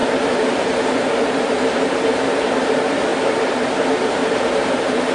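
Cooling fans of a Sun E10000 server running: a loud, steady rush of air with a constant hum in it.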